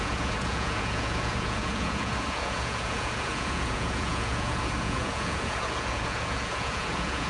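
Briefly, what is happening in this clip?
Heavy crane truck's diesel engine running steadily at an even low hum, as it would while working the crane.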